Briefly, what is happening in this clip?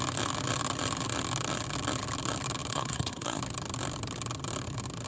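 Tabletop prize wheel spinning, its rim pegs clicking rapidly past the pointer in a continuous rattle that slowly fades as the wheel spins down.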